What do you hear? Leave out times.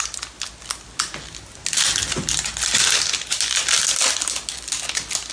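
Foil Pokémon TCG booster pack wrapper crinkling and crackling as it is torn open by hand.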